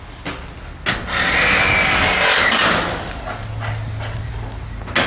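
Scattered sharp knocks and clanks from work on a metal carport, the loudest near the three-second mark. Under them is a broad rushing swell that builds from about a second in and fades after the loudest knock, followed by a low steady hum.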